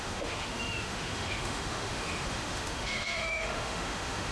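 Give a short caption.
Steady wash of small sea waves breaking on a sandy shore.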